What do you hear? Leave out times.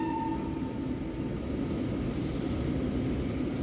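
Goods train wagons rolling past at steady speed: a continuous rumble of wheels on rail.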